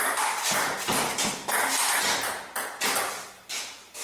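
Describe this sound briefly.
Table tennis ball being hit back and forth.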